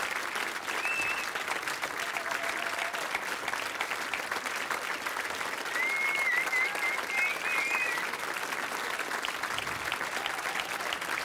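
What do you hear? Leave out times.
Audience applauding, with a few short high gliding calls over the clapping.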